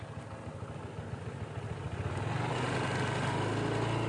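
Motorcycle engine running at low speed. It grows louder and steadier about halfway through.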